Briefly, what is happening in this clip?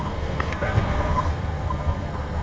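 Tour minibus on the move, heard from inside the cabin.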